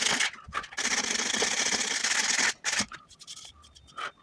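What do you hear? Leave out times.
Sandpaper rubbed by hand along an old turned wooden furniture part, sanding off old grime.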